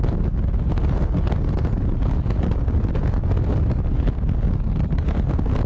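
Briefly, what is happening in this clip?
Steady wind rushing over a motorcycle-mounted camera's microphone while riding at road speed, with the motorcycle running underneath.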